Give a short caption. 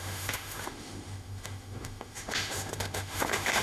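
Sheets of paper being handled and shuffled: faint scattered rustles and crisp clicks.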